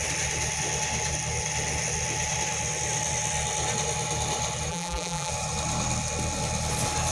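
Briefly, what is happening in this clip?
Winch on the front of an off-road Jeep running steadily under load, reeling in its cable to drag a fallen fir tree off the road, with a steady mechanical whine.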